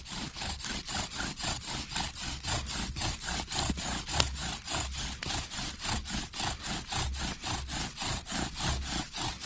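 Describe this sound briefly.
Bow drill friction fire being worked: the wooden spindle rubbing and squeaking in the hearth board, its top turning in the ESEE Laser Strike handle used as a bearing block, in a fast, steady back-and-forth rhythm of bow strokes.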